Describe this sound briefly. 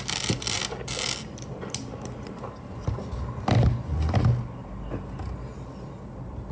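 Plastic LEGO bricks clicking and clattering on a glass tabletop as loose pieces are picked up and snapped together. The clicks come in short bursts.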